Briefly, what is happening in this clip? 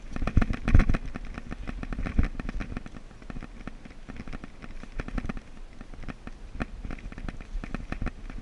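Scuffing, rubbing and handling noise from a person crawling through a narrow earthen tunnel with the camera in hand.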